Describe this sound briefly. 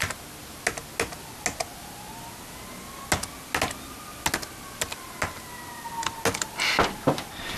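Typing on a computer keyboard: irregular bursts of key clicks with short pauses between words.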